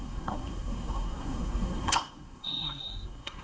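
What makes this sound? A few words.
fire alarm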